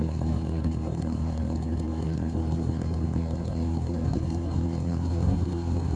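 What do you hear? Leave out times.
Motorbike engine running under way.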